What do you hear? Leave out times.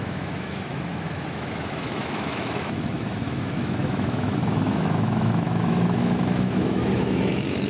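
City street traffic, mostly small motorcycle engines running and passing by, the engine sound swelling and fading as they come and go.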